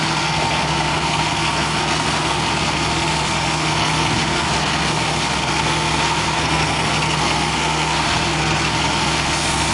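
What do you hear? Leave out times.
International MaxxForce 10 9.3-litre inline-six turbo diesel of a 2008 International 7500 truck idling steadily.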